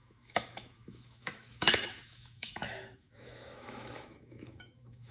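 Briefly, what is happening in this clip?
Disposable aluminium foil pan clattering and crinkling as a gloved hand digs through the seafood in it. There are several sharp knocks.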